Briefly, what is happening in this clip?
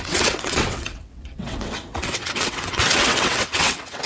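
Takeaway bag and food wrappers crinkling and rustling as a fast-food meal is unpacked, with light knocks as items are set down on a table.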